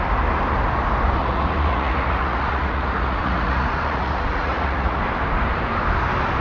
Auf einer Brücke über die A52 an der Stadtausfahrt Essen. Das Rauschen des Verkehrs, der Klang des unterschiedlichen Motoren.
On a bridge over the highway A52 at a city exit. The sound of the traffic and the different motor types.
Projekt - Stadtklang//: Hörorte - topographic field recordings and social ambiences